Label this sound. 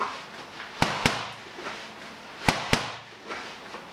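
punching pads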